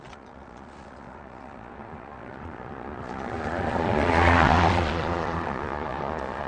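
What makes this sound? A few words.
vehicle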